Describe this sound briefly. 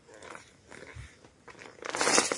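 Fibrous stalk of a banana male bud (banana heart) crackling and tearing as it is bent and snapped off by hand, in de-budding the bunch.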